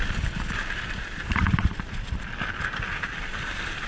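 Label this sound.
mountain bike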